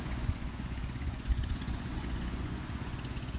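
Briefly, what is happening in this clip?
Wind buffeting the microphone, a low uneven rumble, with a faint steady hum beneath it.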